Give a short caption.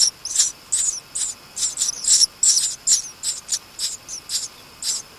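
Eurasian tree sparrows chirping at the nest while the chicks are being fed.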